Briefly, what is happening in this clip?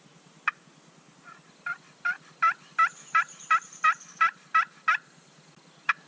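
Hen-turkey yelping on a turkey call, worked by a hunter to draw in a gobbler.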